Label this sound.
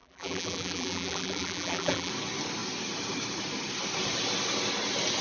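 faucet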